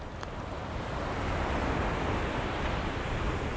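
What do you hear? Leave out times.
Sea waves washing ashore.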